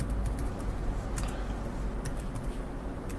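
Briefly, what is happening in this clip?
Typing on a laptop keyboard: a run of quick, irregular key clicks over a steady low hum.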